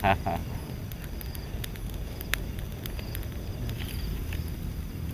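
Campfire crackling: scattered sharp pops over a steady hiss. A brief vocal sound at the very start.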